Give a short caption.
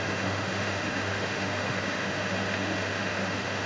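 Eudora Supernova 1002 front-loading washing machine in its main wash, its drum turning a large wet load.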